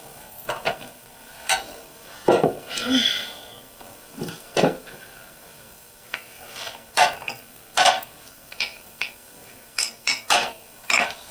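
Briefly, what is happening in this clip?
Crockery and cutlery being set down on a table: cups, plates, a glass jar and a knife, in a scatter of short, sharp clinks and knocks.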